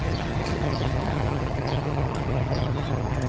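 City street noise: a steady low engine rumble from idling and passing vehicles, with a few short high chirps scattered over it.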